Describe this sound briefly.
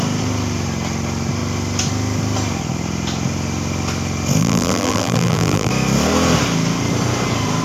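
A homemade ATV's Mondial MCT 250cc single-cylinder four-stroke engine idles steadily.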